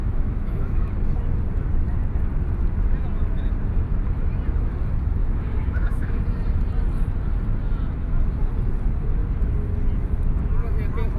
the Bund, Shanghai - Stood by the river
sound of the Boat traveling through, Many tourists, In the back of the clock tower chimes, Binaural recordings, Zoom H6+ Soundman OKM II
Huangpu, Shanghai, China, 2 December 2013